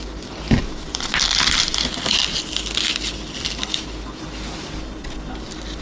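Knitted nylon mesh scrubber pad crinkling and rustling as fingers squeeze and handle it, with a cluster of crisp scratchy sounds and a few sharp clicks between about a half and two and a half seconds in.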